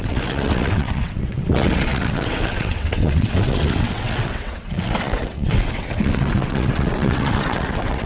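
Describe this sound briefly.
Wind buffeting the microphone while a mountain bike rolls fast over a dry dirt and gravel trail, its knobbly tyres rumbling and crunching, with occasional knocks as it runs over bumps.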